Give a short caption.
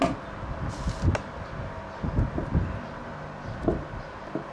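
Knocks and clicks of a removed carburetor being handled and turned over on a wooden table, its metal parts tapping the wood.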